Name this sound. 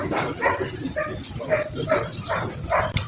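animal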